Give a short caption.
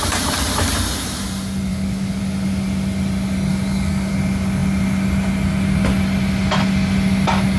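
Steady airport machinery noise: a hiss over a low engine-like rumble, with a few light clicks.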